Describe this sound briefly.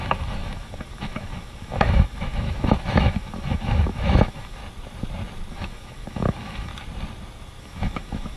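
Chef's knife trimming fat from New York strip steaks on a plastic cutting board, with steaks being moved and set down: irregular taps, knocks and scrapes.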